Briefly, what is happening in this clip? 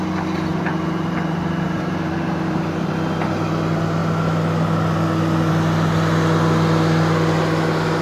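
Wheel loader with a snow-plow blade.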